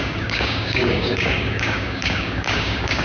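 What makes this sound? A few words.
jump rope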